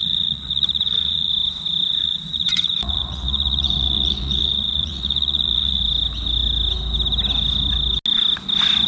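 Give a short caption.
Crickets chirping in a steady, high-pitched pulsing trill.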